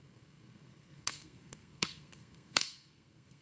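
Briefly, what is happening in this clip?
Campfire crackling and popping: about ten sharp, irregular pops over a faint steady background.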